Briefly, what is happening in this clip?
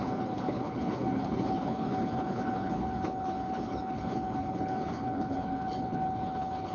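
Passenger train coaches rolling slowly past on departure, a steady rumble with some wheel clatter.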